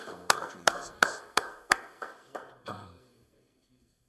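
One person clapping their hands steadily, about three claps a second, each clap echoing in the room. The claps fade and stop about three seconds in.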